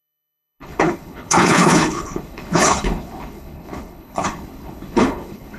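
Dead silence for under a second, then a run of irregular knocks and clattering noises, the loudest and longest about one and a half seconds in.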